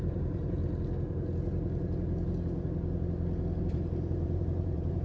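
Boat engine running steadily at cruising speed, a low even drone.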